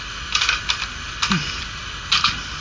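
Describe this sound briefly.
Computer keyboard being typed on, in short bursts of keystrokes with brief pauses.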